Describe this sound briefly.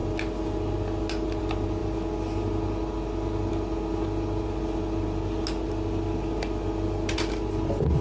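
Steady hum with a few scattered sharp clicks and knocks from handling a tubeless tyre plug tool and the scooter tyre.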